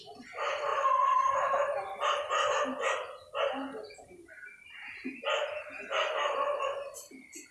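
A dog barking repeatedly in the background, in several runs of barks with short pauses between them.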